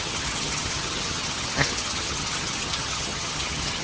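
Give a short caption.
Steady thunderstorm rain pouring down.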